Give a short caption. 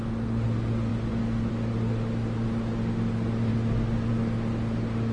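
Steady electrical hum and air-conditioning rush of a New York City subway train standing at the platform: a low, even hum under a constant hiss, with no change from start to end.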